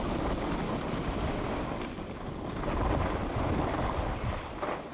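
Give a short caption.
Skiing downhill.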